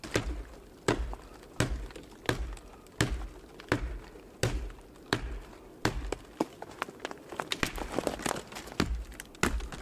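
Wood being chopped: a steady run of sharp strikes, one about every two-thirds of a second, that come closer together and messier a little past two-thirds of the way in.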